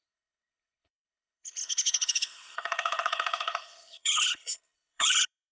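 Woodpecker calling: a fast, rapid series of sharp notes starting about one and a half seconds in, then two short separate calls near the end.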